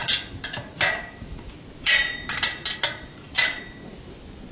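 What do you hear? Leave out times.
Irregular metallic clicks and clinks, some ringing briefly, as the chain and steel fittings of a homemade bandsaw mill's lift mechanism are tightened by hand with tools.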